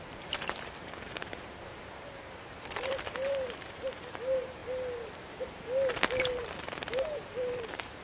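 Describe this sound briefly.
A female common redstart splashing as it bathes in a birdbath, with sharp bursts of splashing and wing flutters a number of times.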